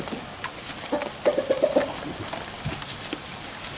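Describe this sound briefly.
Cameroon dwarf sheep munching hay, with faint scattered crunching and rustling clicks.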